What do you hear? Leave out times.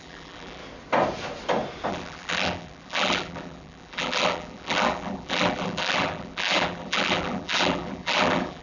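Hand work on plumbing pipes and fittings.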